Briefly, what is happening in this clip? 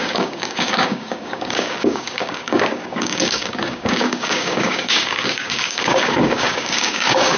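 Clear plastic shrink wrap on a cardboard box crinkling and crackling as fingers pick at it and tear it open, in quick irregular crackles.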